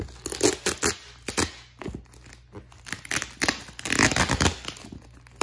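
Clear plastic wrapping on a cardboard parcel being cut with scissors and pulled and torn away by hand: a run of short snips, rips and crinkles, densest and loudest about three and a half seconds in.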